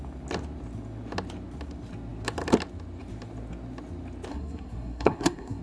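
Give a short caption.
Kitchen shears snipping through grilled squid.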